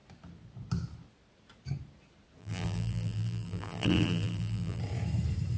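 Wooden spinning wheel plying yarn, quiet at first with a few faint clicks and taps. About halfway through a steady low whir sets in as the wheel runs, and a sharp knock comes a second later.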